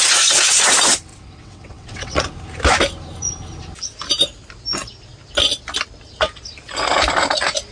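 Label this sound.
spray can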